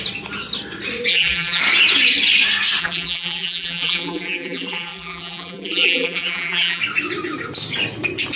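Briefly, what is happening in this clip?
Alexandrine parakeets chattering with many short, high chirps and calls.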